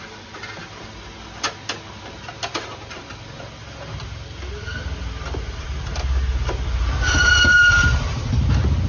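A motor vehicle's low engine rumble builds up and a high-pitched horn sounds for about a second near the end. A few light clicks come earlier, from a screwdriver working on plastic tailgate trim.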